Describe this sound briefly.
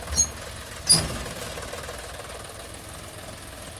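John Deere 5050E tractor's three-cylinder diesel engine running steadily while it tows a paddy thresher over rough, broken ground. A few loud knocks stand out.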